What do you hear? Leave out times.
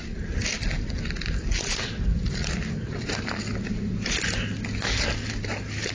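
Footsteps crunching and rustling through dry leaf litter and twigs on a woodland floor, in irregular steps with sharp cracks here and there.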